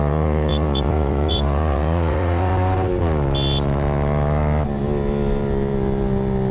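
Yamaha 155 cc single-cylinder motorcycle engine running steadily at riding speed through an aftermarket Akrapovic exhaust. Its pitch dips a little past halfway, then holds steady again. A few short high chirps sound in the first half.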